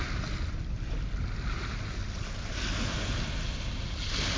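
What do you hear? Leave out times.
Wind buffeting the microphone as a steady low rumble.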